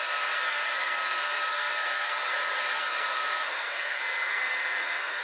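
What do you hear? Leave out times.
A DIY metal powder-bed laser 3D printer running a print attempt.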